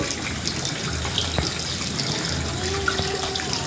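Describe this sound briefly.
A steady rushing noise like running water, with faint wavering tones above it.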